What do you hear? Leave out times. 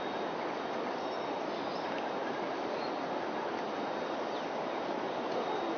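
Steady outdoor background noise: an even, constant hiss with a faint, thin high whine held above it.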